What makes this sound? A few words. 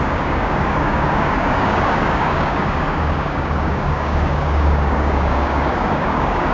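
vehicle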